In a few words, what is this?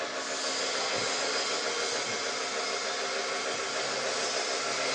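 factory machinery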